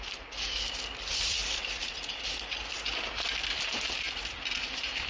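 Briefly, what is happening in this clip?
Dry grass and plant litter crackling and rustling in irregular short bursts as it is pulled and raked up by hand.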